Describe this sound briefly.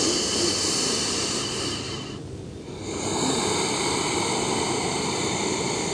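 A woman's slow, deep breathing.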